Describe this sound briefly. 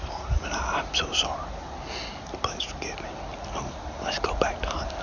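A man whispering close to the microphone, with soft mouth clicks between words.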